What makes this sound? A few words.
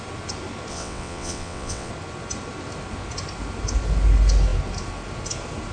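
ticking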